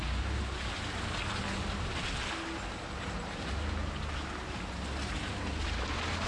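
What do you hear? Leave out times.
A vehicle driving, its engine running low and steady under heavy wind noise on the microphone.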